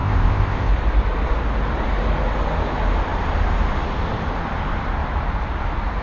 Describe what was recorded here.
Binaural recording of a walk through the underground passage below Boulevard Montparnasse. Recorded with Soundman OKM on Sony PCM D100